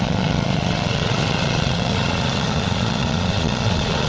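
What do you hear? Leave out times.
Westwood ride-on lawnmower's engine running steadily while the mower is driven.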